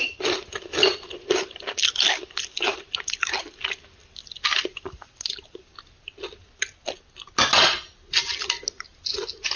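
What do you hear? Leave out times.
Lay's paprika potato chips being bitten and chewed close up, in several runs of crisp crunching with short pauses between.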